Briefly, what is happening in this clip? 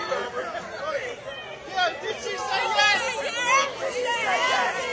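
Excited crowd chatter: many people talking and exclaiming at once in overlapping voices.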